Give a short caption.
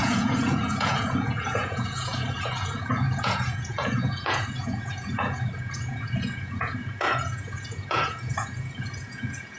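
Chicken and vegetables sizzling in a frying pan with water in it, stirred with a wooden spoon.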